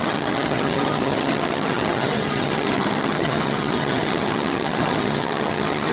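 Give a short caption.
Steady, dense din of machinery on a cardboard box factory floor.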